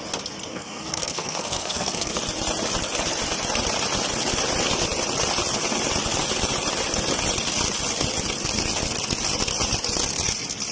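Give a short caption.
Industrial shredder breaking up material.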